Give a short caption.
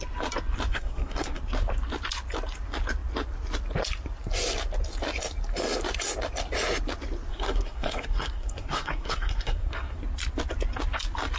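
Close-miked eating: slurping and chewing soft strips of food from a bowl of spicy broth, with many small clicks and scrapes of chopsticks against a glass bowl.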